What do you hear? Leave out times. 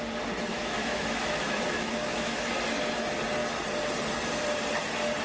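Street-sweeper truck running with its rotating brushes on the cobblestones: a dense, steady rumble and hiss with a steady hum over it.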